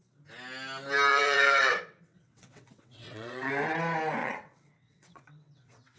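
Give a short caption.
Cows and calves mooing.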